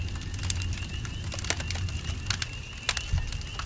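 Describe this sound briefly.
Campfire crackling, with sharp irregular pops of burning wood over a steady low rumble. Crickets keep up a continuous high trill throughout.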